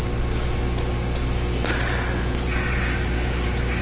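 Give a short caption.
Computer mouse clicking: about eight short, sharp clicks spread irregularly.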